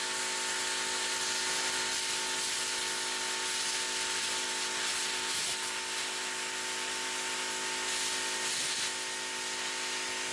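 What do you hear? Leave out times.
Lotos LTPDC2000D plasma cutter cutting through 1/8-inch steel plate.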